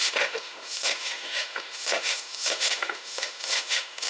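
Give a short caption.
Knife chopping on a board.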